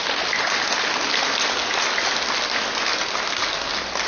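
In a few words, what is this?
applause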